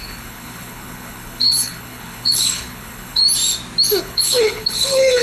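Greater Swiss Mountain Dog whining: short thin high whines from about one and a half seconds in, then a few falling whines and a longer drawn-out one near the end. It is the worried whine of a dog that knows a stranger is in the house.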